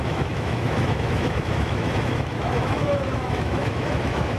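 Several antique farm tractor engines running as the tractors drive slowly past in a line, a steady low rumble, with faint voices of onlookers behind.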